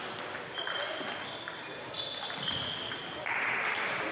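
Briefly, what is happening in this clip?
Table tennis balls being hit at several tables at once: short, high clicks of ball on bat and table in irregular rallies that overlap one another.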